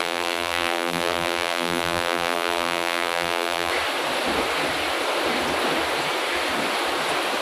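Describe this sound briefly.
Heavy rain falling steadily on garden plants and wet paving, an even, unbroken hiss.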